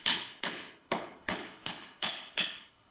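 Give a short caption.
Ball-peen hammer striking a steel drift, a cut-off piece of 19 mm Allen wrench, set in the eye of an axe head.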